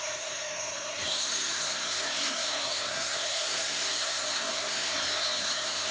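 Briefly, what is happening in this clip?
Canister vacuum cleaner running with a steady rush of air and a high whine.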